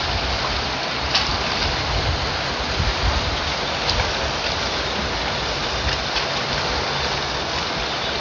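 Steady wind noise on the microphone mixed with sea water washing around a boat, with a few faint ticks.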